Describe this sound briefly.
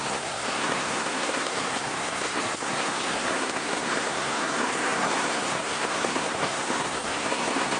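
Heavy, steady rain pouring onto a wet wooden deck.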